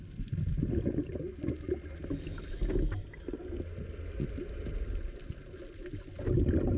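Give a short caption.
Scuba divers' regulators heard underwater.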